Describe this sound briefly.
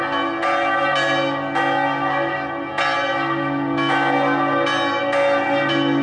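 Several church bells of a bell tower ringing together in a continuous peal.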